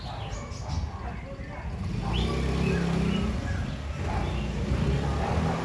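Indistinct voices over the low, steady rumble of a running vehicle engine.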